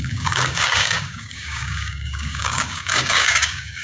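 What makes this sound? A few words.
scissors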